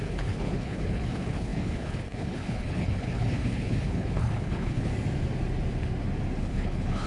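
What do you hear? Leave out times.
Steady low rumble of a 1998 Dodge 2500 pickup truck driving along, heard from inside the cab: engine and tyre noise on the road.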